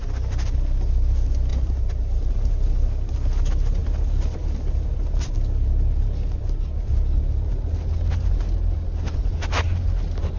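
Steady low rumble of a 4x4 driving on a packed-snow track, heard from inside the cabin, with a few sharp knocks, the loudest about nine seconds in.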